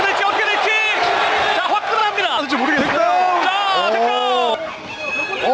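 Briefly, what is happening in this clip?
Excited men's voices shouting and letting out long, drawn-out rising-and-falling exclamations over an MMA fight, with a few short sharp knocks mixed in.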